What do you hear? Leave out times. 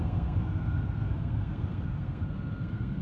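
Automated tunnel car wash machinery heard from inside the car: a loud, steady rumble with a constant high whine.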